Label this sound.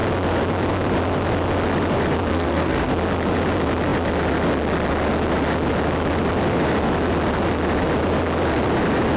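zipline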